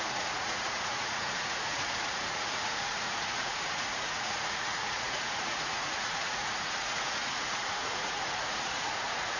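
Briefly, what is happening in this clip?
Sandblaster nozzle firing crushed-glass abrasive on compressed air: a steady, continuous hiss.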